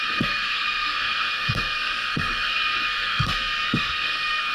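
About six short computer mouse clicks at uneven intervals, over a steady hiss of microphone noise with two faint high steady tones.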